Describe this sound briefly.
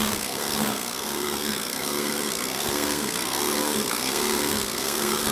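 Needle scaler running continuously, its bundle of steel rods hammering rapidly on a Mercedes steel floor pan to chip off old underseal, with a steady pitched hum under the clatter.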